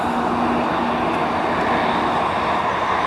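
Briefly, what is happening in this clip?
Steady rush of road traffic that swells and fades, with two brief dips in loudness.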